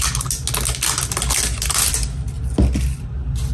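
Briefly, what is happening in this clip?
Plastic wrapping being handled and peeled off small Stickles Gel bottles.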